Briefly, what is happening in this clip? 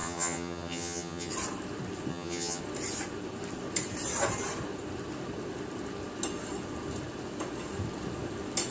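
Metal spatula stirring and scraping parwal and potato pieces through a thick masala in a metal kadhai, over a steady low sizzle of frying.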